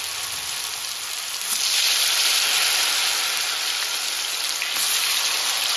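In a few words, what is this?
deep frying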